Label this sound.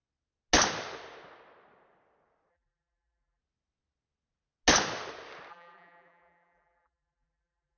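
rifle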